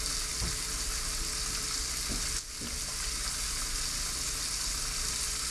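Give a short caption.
Bacon slices frying in an electric skillet: a steady sizzling hiss of hot fat, broken by a few sharp clicks and pops.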